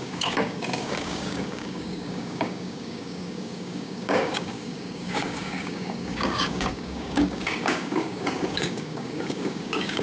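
Small hard objects being handled on a counter and in a drawer: a scatter of light clicks and knocks, the loudest about four and a half seconds in, with a quicker run of clicks and clatter in the second half, over a faint steady hum.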